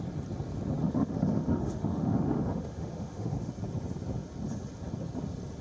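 Wind buffeting the microphone: a loud, low rumbling noise that swells and dips in gusts.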